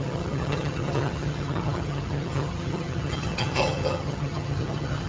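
Chicken pieces sizzling on a flat steel griddle over a steady low rumble, with a few metal clinks of a spoon against a steel bowl about three and a half seconds in.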